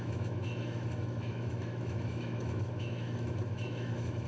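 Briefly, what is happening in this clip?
Motorboat's inboard engine running steadily under way, with the churning wake rushing and splashing behind the hull.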